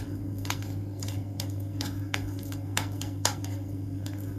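Metal spoon scraping and tapping inside a small bowl as potato salad is spooned in and pressed down: a series of light, irregular clicks over a steady low hum.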